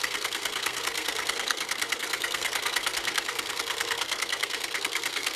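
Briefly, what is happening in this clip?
Singer Featherweight 221 sewing machine running steadily at speed with an automatic buttonholer attachment, stitching a buttonhole: a fast, even mechanical clatter.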